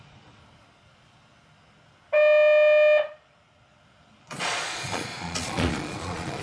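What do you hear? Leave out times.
Narrow-gauge electric train heard from on board.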